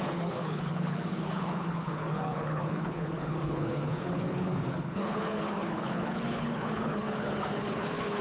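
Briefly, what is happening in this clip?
Engines of several banger racing cars running together at varying revs, a steady mixed din from the pack.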